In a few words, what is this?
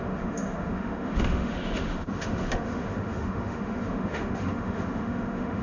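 rooster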